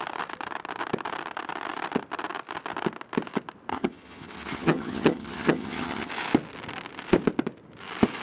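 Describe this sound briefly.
Aerial fireworks display: a dense, continuous crackling and popping of bursting shells.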